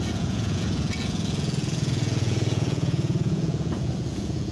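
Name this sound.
engine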